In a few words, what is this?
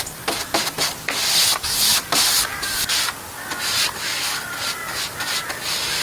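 paintbrush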